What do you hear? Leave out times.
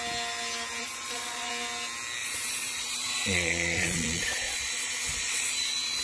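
Handheld rotary tool (moto tool) with a small wire-brush wheel running steadily at a slightly raised speed, brushing a small metal motor brush clip to polish off old solder and grime.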